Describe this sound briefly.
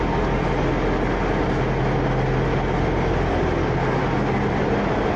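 A GWR diesel multiple unit's engines running steadily at the platform, a low rumble with a constant hum.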